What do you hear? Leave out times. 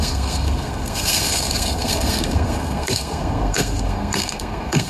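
Mattock chopping into the soil of a frosty raised bed.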